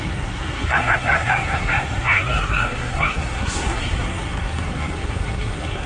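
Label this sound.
vehicle engines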